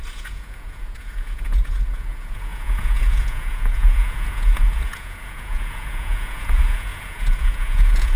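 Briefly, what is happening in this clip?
Mountain bike descending a rough dirt trail at speed, heard from a helmet-mounted camera: wind buffeting the microphone in uneven low gusts, over a steady hiss of tyres rolling on dirt and roots, with a few sharp clacks from the bike over bumps.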